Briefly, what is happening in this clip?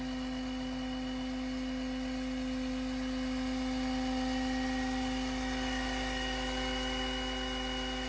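Kenworth septic truck's diesel engine and its NVE Challenger Pro Pak vacuum blower running together.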